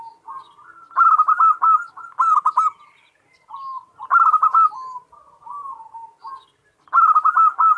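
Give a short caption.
Zebra dove (perkutut) cooing.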